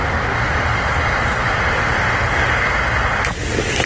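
Butane lighter flame held to a pile of magnesium flakes, hissing steadily, then cut off suddenly with a click about three and a half seconds in as the flakes catch. A few faint crackles follow.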